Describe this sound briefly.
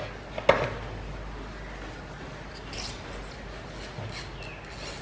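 A plastic alarm siren housing handled against a door frame.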